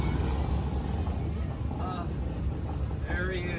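Steady low rumble of a moving tour tram with wind on the microphone, with brief passenger voices about two seconds in and again near the end.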